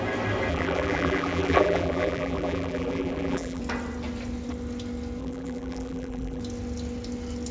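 Metal lathe turning a hydraulic cylinder rod under flood coolant: a carbide insert cuts for about the first three and a half seconds. Then the cutting stops, leaving a steady hum and the splash of the coolant stream.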